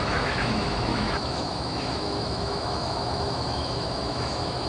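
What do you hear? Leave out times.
Dusk ambience of crickets keeping up a steady high-pitched drone.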